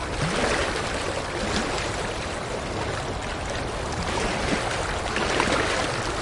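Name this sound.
water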